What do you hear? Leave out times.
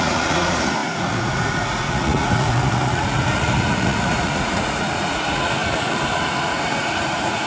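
Kubota M6040SU tractor's diesel engine working while ploughing, its pitch slowly rising and falling as the load and revs change.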